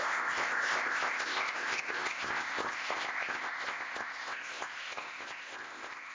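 Audience applauding, the clapping fading away over the last few seconds.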